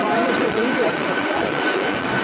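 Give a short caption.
Mumbai suburban local electric train running past along a station platform: a steady rumble of wheels and carriages with a faint steady whine.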